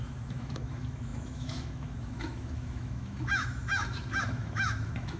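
A bird's harsh call, repeated four times about half a second apart in the second half, over a steady low hum.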